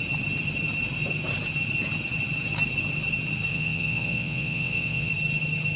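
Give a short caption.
Insect chorus: a steady, continuous high-pitched drone made of several held pitches, over a low steady hum, with a few faint light ticks.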